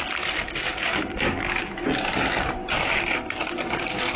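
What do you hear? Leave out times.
White butcher paper crinkling and rustling continuously as a wrapped cut of meat is unwrapped by hand.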